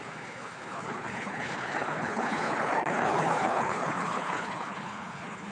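A passing vehicle on the road: an even rushing noise that builds over a couple of seconds, peaks in the middle and fades away.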